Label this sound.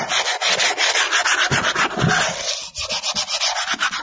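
sandpaper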